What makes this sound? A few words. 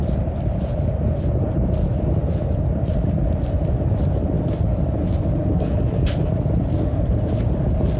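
footsteps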